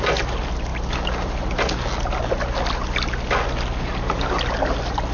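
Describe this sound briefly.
Sea water gently lapping and splashing, with scattered small splashes and drips as water runs off a fishing net, over a faint steady low hum.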